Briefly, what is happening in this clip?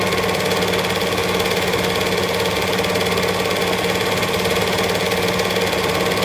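Cine film projector running: a steady mechanical clatter of the film-advance mechanism over an even hum.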